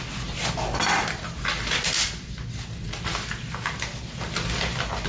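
Brown paper food wrappers crinkling and rustling as they are handled and unwrapped. Two louder sharp sounds come about one and two seconds in, the second the loudest.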